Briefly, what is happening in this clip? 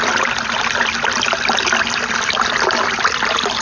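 Creek water trickling and splashing over rocks, with a small cascade pouring into a shallow pool. A steady rush made of many small splashes.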